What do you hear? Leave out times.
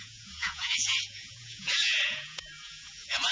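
Speech only: dialogue between characters on a thin, hissy old film soundtrack.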